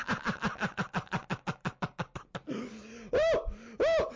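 A man laughing in a fast run of short 'ha' sounds, then three loud rising-and-falling whoops of celebration.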